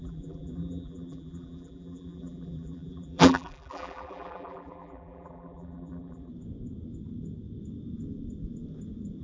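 A single rifle shot from a Benelli Lupo HPR bolt-action rifle in .308 Winchester, about three seconds in, its echo dying away over a second or so. This is the shot that brings down a young wild boar.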